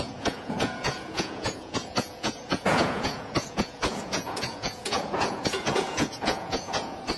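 Several sledgehammers striking the same spot one after another in a fast, even rotation, about three or four blows a second, each blow a sharp ringing clank.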